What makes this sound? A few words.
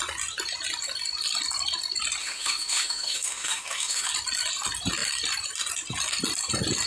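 hands in soil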